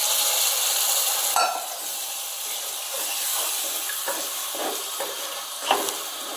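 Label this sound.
frying sauce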